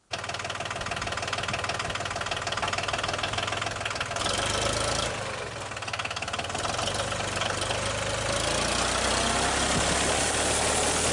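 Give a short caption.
Compact tractor engine running.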